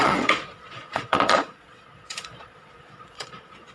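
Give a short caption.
Bread knife sawing through crusty sourdough loaves on a wooden cutting board, in three bouts of rasping strokes with quiet gaps between. A few sharp knocks stand out as the loudest sounds.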